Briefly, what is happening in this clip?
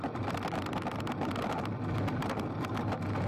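Wind buffeting the microphone of a bicycle-mounted camera, together with bicycle tyres rumbling over a leaf-covered dirt trail on a downhill run. The rumble is loud and steady, with frequent short knocks from bumps in the trail.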